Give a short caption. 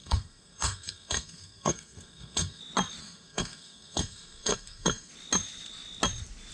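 Hatchet blows chopping into green wooden poles on a stump.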